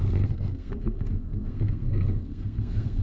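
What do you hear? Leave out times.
Wind buffeting the microphone of a bicycle-mounted action camera as the bike rolls along a bumpy grassy dirt track, a rumbling that swells and falls. Now and then a sharp knock or rustle from the ride stands out.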